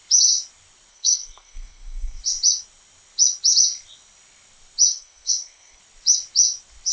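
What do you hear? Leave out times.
A small bird calling over and over.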